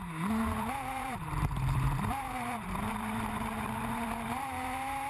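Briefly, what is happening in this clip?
XTM X-Terminator2 nitro RC buggy's two-stroke glow engine, heard from a camera mounted right behind it, revving up and down again and again while driven.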